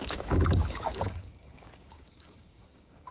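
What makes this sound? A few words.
kayak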